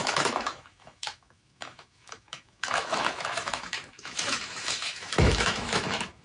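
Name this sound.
packaging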